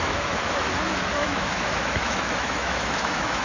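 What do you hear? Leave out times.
Shallow creek water rushing steadily over rocks and small rapids.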